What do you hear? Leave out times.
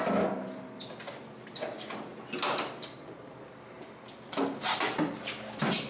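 Scattered clinks and knocks of a plate, a fork and a glass jar being handled on a kitchen counter, over a steady hum.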